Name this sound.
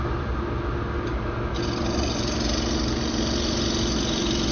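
wood lathe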